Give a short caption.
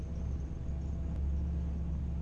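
Willys CJ-2A jeep's four-cylinder flathead engine running as the jeep drives, its pitch rising and falling with the throttle.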